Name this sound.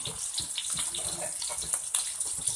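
frying food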